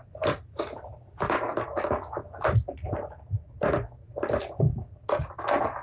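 Plastic balls knocking and rattling around the tiers of a Tower of Tracks cat toy as kittens bat at them: a run of irregular knocks and rattles, about two a second.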